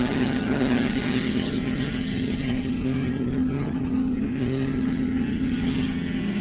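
A Formula Offroad competition car's engine is held at high, nearly steady revs while its wheels spin and churn through soft dirt. Near the end the revs fall away.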